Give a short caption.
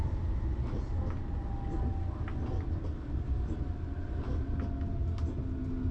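Light-rail tram running on its track: a steady rumble of wheels on rail, with the traction motor whine falling slowly in pitch as the tram slows, and a few sharp clicks.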